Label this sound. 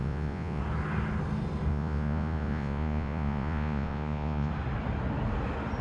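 traffic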